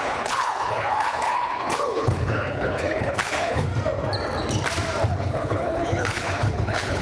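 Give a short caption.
A basketball dribbling and bouncing on a hardwood gym floor during live play, a string of short sharp knocks, with players' and spectators' voices throughout.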